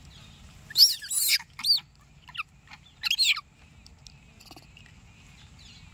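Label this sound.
animal call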